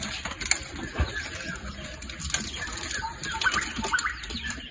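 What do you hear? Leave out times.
Birds chirping over quiet bush ambience, with scattered twig snaps and rustling from an African elephant browsing on bushes.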